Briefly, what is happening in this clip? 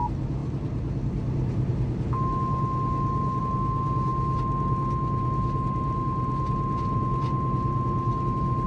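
Weather-radio emergency alert tones inside a moving semi truck's cab.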